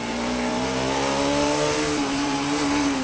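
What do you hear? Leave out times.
Bajaj Pulsar 200RS single-cylinder engine breathing through its stock air filter while the bike is ridden.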